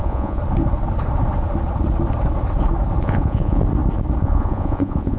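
Wind buffeting the microphone: a loud, unsteady low rumble that drowns out everything else, with a few faint ticks over it.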